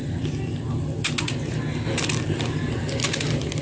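A finger-pump bottle of spray-on butter squirting onto a slice of bread in short spritzes: one about a second in, another around two seconds, and a quick cluster near the end, over a low steady hum.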